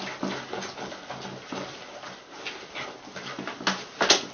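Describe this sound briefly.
Spoon stirring borax-activated glue slime in a glass bowl: a run of wet squelches and clicks.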